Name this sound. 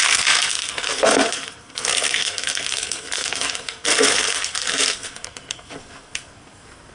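spatula, plastic bag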